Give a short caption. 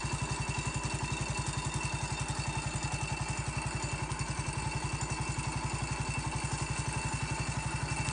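Garden tractor engine running at a steady speed, an even, rapid beat that does not rise or fall, as the tractor drives along a path.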